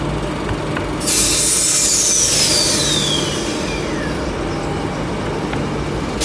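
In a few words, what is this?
electric train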